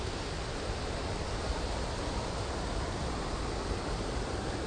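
Steady rushing of creek water pouring over a waterfall.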